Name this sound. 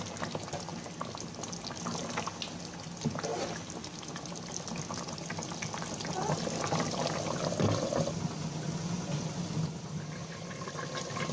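simmering curry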